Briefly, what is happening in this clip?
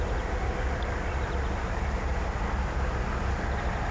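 SŽ class 664 diesel locomotive approaching slowly. Its engine rumble grows steadily louder as it comes closer.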